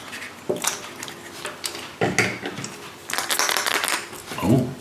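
Handling an opened Kinder Surprise egg: the chocolate shell halves and the yellow plastic toy capsule clicking and tapping in the hands, with a quick run of clicks about three seconds in.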